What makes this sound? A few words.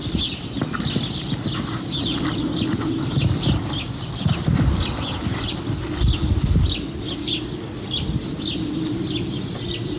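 horse hooves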